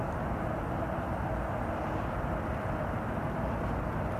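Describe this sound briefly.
Plasser & Theurer track-construction machine running, a steady mechanical rumble with a faint steady whine in it.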